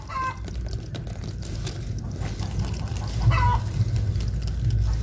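A chicken calling twice, with two short clucks about half a second in and again around three and a half seconds in, over a steady low rumble.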